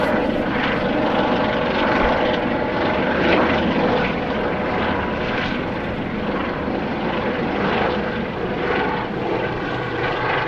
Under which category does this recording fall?
Sound effects > Vehicles